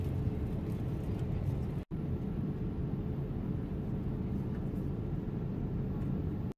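Steady airliner cabin noise: engine and airflow rumble with a constant hum, heard from inside the passenger cabin. It drops out for an instant twice.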